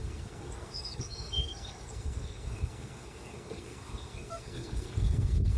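Wind rumbling on the microphone, with a few faint, short, high bird chirps about half a second in. The rumble grows louder near the end.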